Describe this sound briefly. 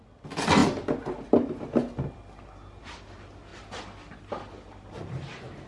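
A chest freezer lid is opened and a plastic cooler holding a block of part-frozen water is lifted out. Bursts of handling noise, rubbing and knocks.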